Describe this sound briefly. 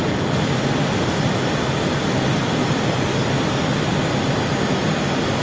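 Steady cockpit noise of a jet airliner on approach: airflow and engine noise, even and unchanging.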